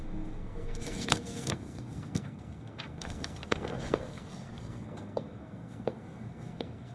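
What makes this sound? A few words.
room tone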